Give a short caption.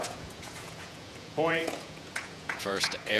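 Pickleball paddles striking the hard plastic ball in a rally.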